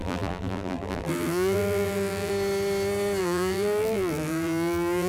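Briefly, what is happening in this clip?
Kawasaki Ninja RR 150 two-stroke engine accelerating hard at full throttle.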